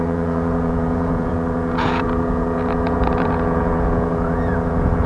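A steady motor hum made of several held tones, with a short hiss about two seconds in and a click near the end.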